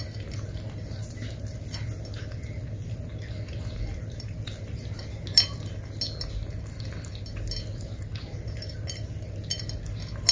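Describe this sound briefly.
Bengal kittens eating raw ground chicken from metal bowls: faint, irregular wet clicking and smacking of chewing and licking, with now and then a sharper tick as teeth or tongues knock against the bowls.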